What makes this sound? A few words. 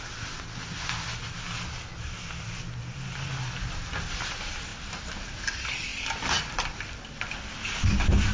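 footsteps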